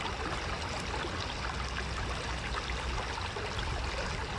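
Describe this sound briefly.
Shallow river water flowing and babbling over stones, a steady, even rush.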